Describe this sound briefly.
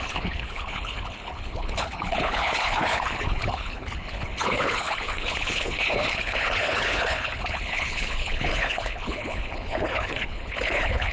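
Wet mud and shallow water sloshing and splashing in irregular surges as a man wades and gropes through a mud-filled pond by hand.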